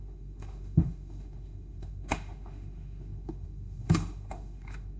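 Plastic clicks and snaps from a Garmin 76CSx handheld GPS casing being prised apart by hand: three sharp snaps, about a second in, a little after two seconds and around four seconds, with fainter clicks between. A steady low hum underneath.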